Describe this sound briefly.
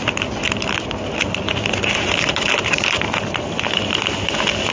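Plastic zip-lock bag crinkling with irregular small clicks as fingers press its seal shut, over the fizzing of baking soda reacting with vinegar inside as the bag starts to foam.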